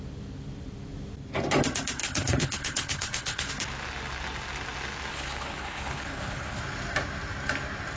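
Gas hob burner's igniter clicking rapidly, about ten clicks a second for two seconds, until the burner lights; then the steady hiss of the gas flame, with two light taps near the end.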